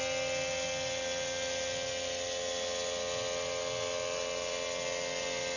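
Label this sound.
CNC router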